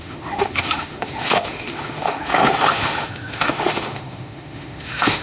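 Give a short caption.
Steel shovels digging into stony soil and rubble.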